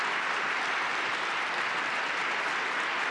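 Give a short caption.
Sustained applause from a large audience, slowly fading over the stretch.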